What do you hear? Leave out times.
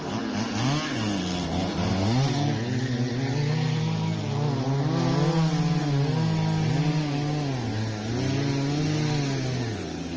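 Chainsaw cutting up a storm-felled tree.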